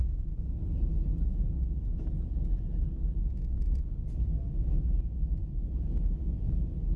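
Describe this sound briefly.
Airbus A319 jet engines running, heard inside the cabin from a seat over the wing, as a steady loud low rumble, together with the noise of the aircraft rolling along the ground.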